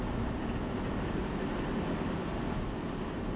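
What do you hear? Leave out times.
Steady low rumble of a vehicle driving, road and engine noise.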